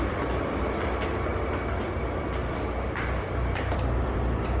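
A steady low rumble, with a few faint clicks and knocks over it.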